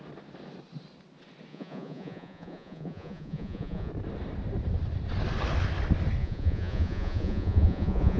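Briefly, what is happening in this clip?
Wind buffeting the microphone of a first-person camera on a skier going downhill, with the hiss and scrape of skis on snow.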